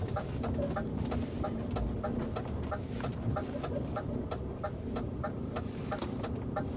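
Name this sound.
truck engine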